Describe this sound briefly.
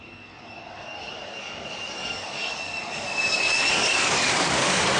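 F-35 fighter's jet engine: a steady high whine grows into a loud roar as the jet launches off the carrier deck.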